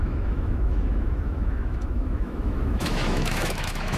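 A deep, loud rumble, then about three seconds in a sudden crackle of many overlapping shots: a massed musket volley.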